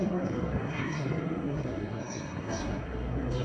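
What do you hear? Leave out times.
Small birds chirping.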